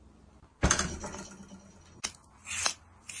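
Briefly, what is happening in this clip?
Kitchen knife cutting raw meat from the bone and slicing an onion on a plastic cutting board.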